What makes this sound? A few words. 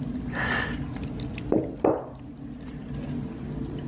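bowl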